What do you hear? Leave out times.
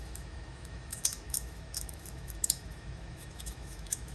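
Scattered light clicks and taps from a small 3D-printed plastic clip being handled in the fingers, over a faint steady low hum.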